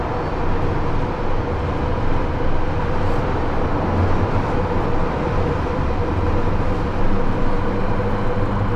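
Steady city road traffic noise, with a low engine hum from passing vehicles that swells in the middle and again near the end.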